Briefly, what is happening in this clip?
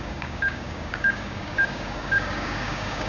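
Telephone handset keypad beeping as a number is dialled.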